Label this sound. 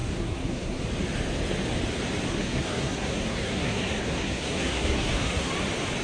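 ocean surf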